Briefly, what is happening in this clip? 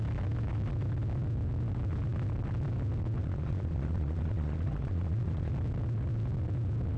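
Strong wind on the outdoor camera's microphone: a loud, steady low rumble with a rushing hiss over it.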